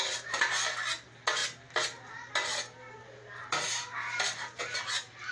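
A metal spoon or fork scraping and clinking against an aluminium serving tray and a ceramic plate in quick, irregular strokes, as the last of the spaghetti is scraped out of the tray.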